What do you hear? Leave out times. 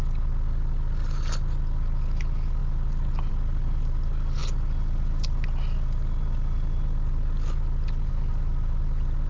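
A vehicle engine idling with a steady low hum, with scattered light clicks and taps over it.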